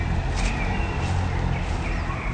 Sophienstraße, Berlin, Germany - walk around small park
walk between trees and around church, church bells, raindrops, sandy and grass paths, birds, traffic
Deutschland, European Union, 17 May 2013, 19:58